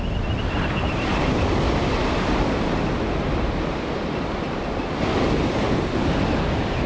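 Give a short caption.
Surf breaking and washing on the shore, with wind buffeting the microphone.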